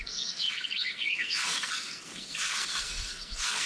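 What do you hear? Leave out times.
Birds twittering.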